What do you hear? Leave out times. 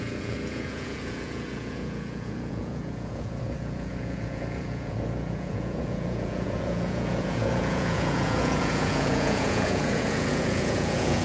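Pickup truck towing a running tow-behind mower.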